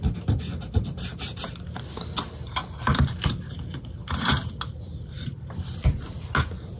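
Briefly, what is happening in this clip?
Fingers rubbing and pressing masking-tape strips down onto paper: a run of light scratchy ticks.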